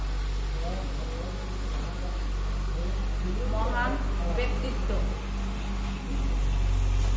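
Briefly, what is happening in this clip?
Steady low hum made of several even tones throughout.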